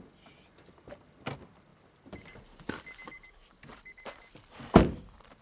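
Car door handling: clicks and rustling while the car's door-open warning chime beeps in short runs, then the door is slammed shut about four and a half seconds in, the loudest sound.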